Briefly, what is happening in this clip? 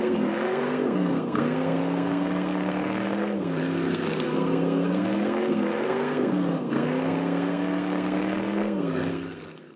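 Race car engine revving.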